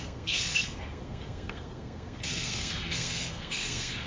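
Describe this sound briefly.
Aerosol spray can of matte clear coat hissing in short bursts over a painted helmet.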